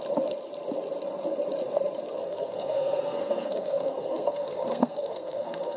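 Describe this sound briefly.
Underwater noise picked up by a camera in its waterproof housing: a steady rushing, bubbling water sound.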